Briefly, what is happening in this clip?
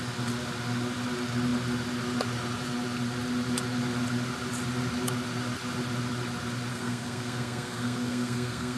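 Paper sticker labels being handled and shuffled: light rustling and a few scattered clicks over a steady low hum.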